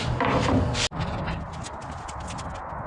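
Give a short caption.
Half-inch MDF boards being handled and set in place by gloved hands: light taps, ticks and rubbing of board on board.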